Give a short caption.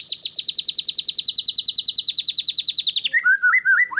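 White-rumped shama (murai batu) singing harsh rapid-fire bursts ('tembakan kasar'): phrases of fast rattling repeated notes, many ending in lower twisting whistled notes, with short pauses between them and several phrases repeated alike, as in an edited tutor recording.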